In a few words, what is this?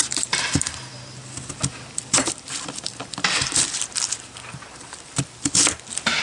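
cat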